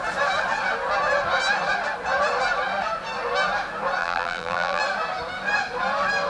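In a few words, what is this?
goose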